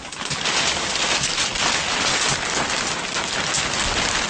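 Thin plastic sheeting rustling and crinkling continuously as it is grabbed and lifted back by hand.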